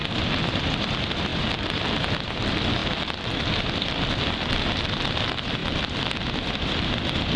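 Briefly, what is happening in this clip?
Rain falling steadily, an even, unbroken hiss with no let-up.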